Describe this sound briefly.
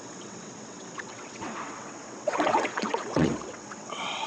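Water splashing and knocks on a plastic kayak hull as a landed northern pike is lifted out of the water and thrashes.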